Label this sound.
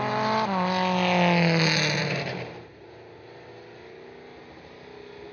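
race car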